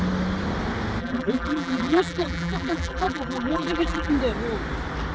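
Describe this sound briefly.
Road traffic noise with a vehicle engine running steadily, under people talking in the background.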